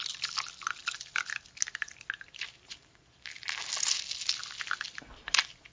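A lemon being handled and worked by hand in a kitchen: a run of small crackly, wet crunches and clicks, with a short lull about halfway, a denser patch just after, and one sharper click near the end.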